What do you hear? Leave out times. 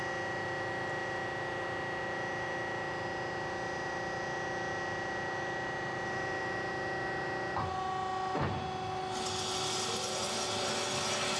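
Hyd-Mech S23-A horizontal bandsaw running under power.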